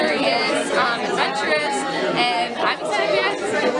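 Voices talking and chattering in a large room, speech overlapping throughout.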